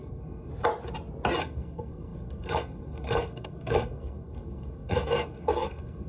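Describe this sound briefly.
Kitchen knife chopping celery stalks on a wooden cutting board.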